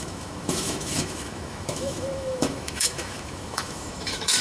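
Metal tongs clicking as charcoal briquettes are set down on a hard surface: a few short sharp clicks, the loudest near the end.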